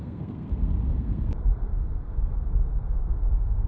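A moving car's road and engine noise heard inside the cabin. A deep rumble gets noticeably louder a little under a second in, and there is a single short click about one and a half seconds in.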